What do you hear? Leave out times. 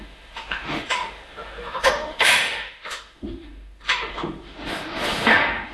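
Hammer blows on steel, irregular and ringing, as a worn tine boss is driven out of a bale handler's frame.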